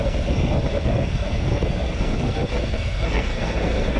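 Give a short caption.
Wind buffeting a GoPro action camera's microphone on a moving road bike, a steady low rumble with road noise underneath.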